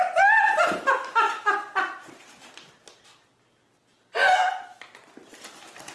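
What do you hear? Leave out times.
A woman laughing hard.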